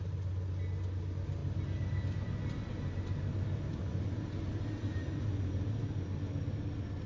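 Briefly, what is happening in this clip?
GE diesel-electric locomotives hauling a loaded iron-ore train, their engines running with a steady deep drone as they approach and pass.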